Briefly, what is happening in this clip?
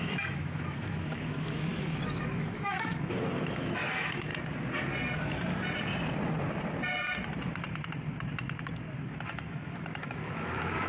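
Steady traffic rumble with vehicle horns tooting briefly a few times, and small sharp clicks of a hand-pushed carving chisel cutting chips from wood.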